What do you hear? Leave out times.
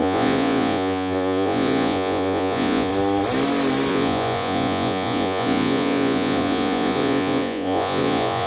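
Chainsaw running and cutting, its engine pitch rising and falling over and over as it bites into the wood.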